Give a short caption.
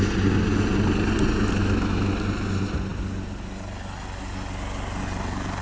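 Coastguard search-and-rescue helicopter hovering low, its rotor and engines running loud and steady.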